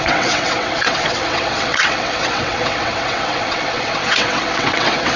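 Light handling noises from a small circuit board with component leads poking through it being turned over and set down on a cutting mat: a few short clicks and taps, then a brief rustle of the paper instruction sheet near the end, over a faint steady hum.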